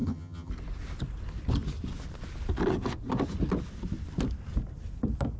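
Scattered knocks and clicks of fishing gear being handled on a plastic kayak, coming thickest in the second half.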